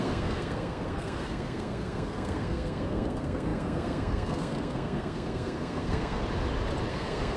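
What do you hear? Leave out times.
Rough sea surging and breaking against the rocks just below, mixed with wind rumbling on the microphone: a loud, steady wash of noise.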